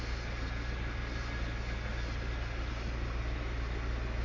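Volvo semi tractor's diesel engine running steadily, heard inside the cab as a low rumble, with one sharp click near the end.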